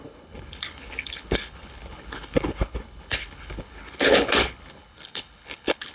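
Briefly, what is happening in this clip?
Dalgona (honeycomb sugar candy) crunching and cracking close to the microphone as it is broken and chewed: dense runs of crisp crackles.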